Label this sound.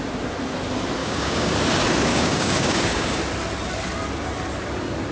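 boat horn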